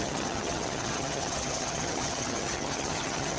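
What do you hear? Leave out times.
Heavy rain pouring steadily onto garden plants and waterlogged grass, a loud, even hiss.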